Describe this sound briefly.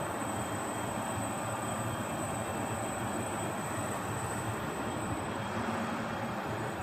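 Glass laminating line running: steady machinery noise from the conveyor rollers and nip-roll press, with a thin high-pitched whine over it.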